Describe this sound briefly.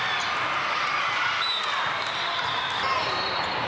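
Steady din of a large hall with several volleyball matches in play: many overlapping voices and calls, balls being hit and bouncing, and sneakers squeaking on the courts.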